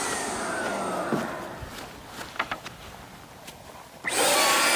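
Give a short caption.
HomeRight Super Finish Max handheld HVLP paint sprayer running with a steady whine over a hiss of air while spraying clear polyacrylic.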